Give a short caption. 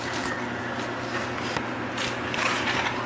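Golden retriever puppy gnawing on a white chew bone: irregular crunching and clicking of teeth on the bone.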